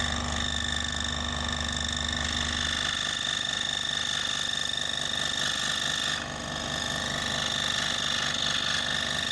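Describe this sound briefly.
DeWalt DW788 scroll saw running steadily while its blade cuts a thin piece of wood.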